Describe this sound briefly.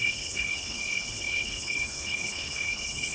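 Insects chirping steadily in a cricket-like chorus.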